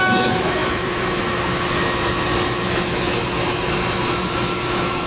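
CNC router spindle running steadily while its bit carves grooves into a wooden board: a steady motor whine over the rushing noise of the cut.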